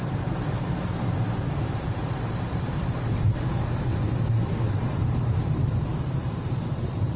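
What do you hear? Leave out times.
Road noise inside a moving car's cabin: a steady low hum of engine and tyres as the car drives through a road tunnel and out onto an open expressway.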